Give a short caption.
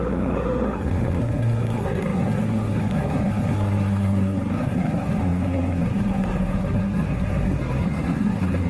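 Turbocharged 2006 Harley-Davidson Screamin' Eagle V-Rod V-twin running under load on a chassis dyno. It is held at steady engine speeds.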